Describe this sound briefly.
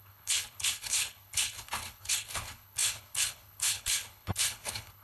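Olympia SM5 manual portable typewriter being typed on: a long run of sharp key and typebar strikes with a few short pauses.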